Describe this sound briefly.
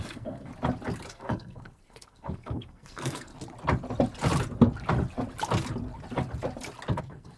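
A dock moving: irregular clusters of creaks and knocks.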